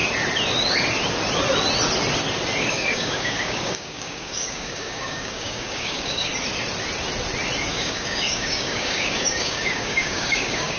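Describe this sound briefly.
Several caged white-rumped shamas singing against each other at once: a dense, unbroken run of quick whistled phrases and chirps, over a steady high hiss.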